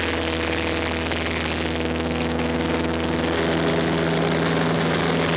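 Cessna 172's piston engine and propeller running steadily in flight, heard from inside the cabin as a loud, even drone.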